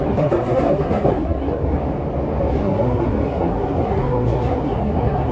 Soundscapes > Urban
London Underground, UK - Piccadilly Line, Turnpike Lane to Finsbury Park
London Underground - Piccadilly Line, Turnpike Lane to Finsbury Park
ambience, announcement, city, engine, line, london, metro, piccadilly, subway, train, transport, travel, tube, tunnel, underground